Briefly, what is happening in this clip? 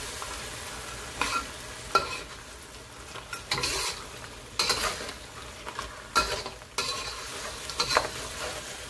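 Lobster pieces sizzling in a thickening sauce in a metal wok, with a metal spatula scraping and knocking against the wok in frequent, irregular strokes as it stirs.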